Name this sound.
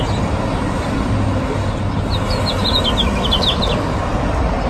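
songbird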